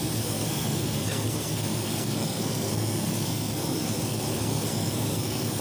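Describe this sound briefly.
Polyurea spray equipment in a spray booth running: a Graco Fusion air-purge spray gun fed by a Graco Reactor E-8p proportioner.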